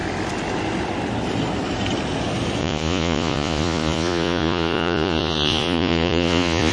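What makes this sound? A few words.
wind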